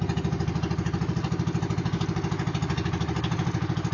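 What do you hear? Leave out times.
A small boat's engine running steadily at cruising speed, a constant low drone with water rushing and splashing along the hull.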